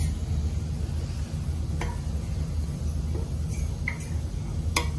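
Banjo tuning peg being turned by hand to wind on a new string, giving a few faint ticks about two seconds in and again near the end, over a steady low hum.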